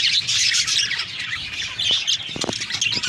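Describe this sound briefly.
A flock of budgerigars chattering and chirping without pause, a dense high-pitched warbling mix of many birds at once.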